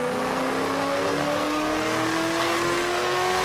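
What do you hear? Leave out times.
Heads-and-cam 6th-gen Camaro V8 making two full-throttle dyno pulls through its Kooks headers and Corsa exhaust.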